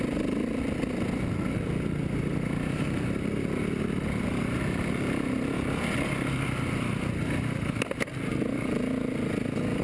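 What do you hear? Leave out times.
KTM 690 SMC's single-cylinder engine running at low trail speed, with the bike rattling and scraping over rocky ground.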